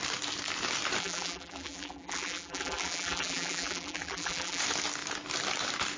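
Clear plastic bag crinkling as it is handled and turned over, the plastic model-kit sprues inside shifting with it: irregular rustling with a brief lull about two seconds in.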